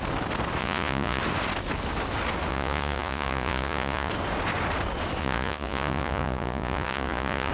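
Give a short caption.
Triumph Tiger 800 adventure motorcycle riding up a loose gravel track: engine running under wind and tyre noise.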